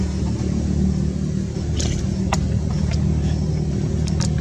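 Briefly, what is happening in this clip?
Steady low hum of a running motor, with a few short sharp clicks.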